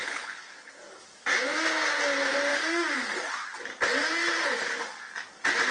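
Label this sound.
blender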